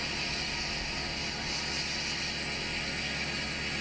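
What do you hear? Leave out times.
2012 LML Duramax 6.6-litre V8 turbo-diesel idling steadily through a 5-inch straight-pipe exhaust with an 8-inch axle-dump tip, still warming up after a cold start in below-freezing weather.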